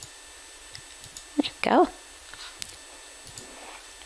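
A few faint computer mouse clicks over a steady low hiss, with one brief voiced sound about two seconds in.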